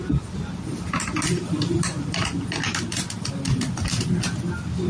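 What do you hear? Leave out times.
Plastic Lego bricks clicking and clattering as hands handle and rummage through loose bricks.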